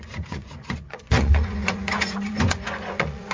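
Bambu Lab X1-Carbon 3D printer: a few clicks and knocks of handling inside the enclosure, then from about a second and a half in a steady motor hum as the toolhead moves across.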